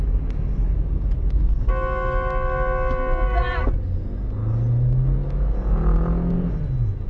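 Steady low road and engine rumble heard from inside a moving car, with a car horn held for about two seconds, starting roughly two seconds in; the horn's pitch sags just as it cuts off.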